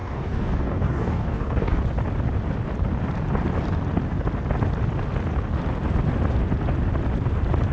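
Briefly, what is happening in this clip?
Steady wind rumble on the microphone of a moving car's camera, over the low drone of tyres and road noise.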